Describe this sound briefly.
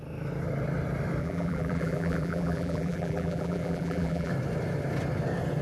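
Engine of a Christmas tree baler running steadily while trees are fed through to be wrapped in twine.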